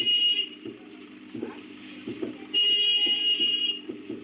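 Two loud blasts of a high-pitched electric horn: one ending about half a second in, the other lasting about a second from nearly three seconds in, over a steady low hum.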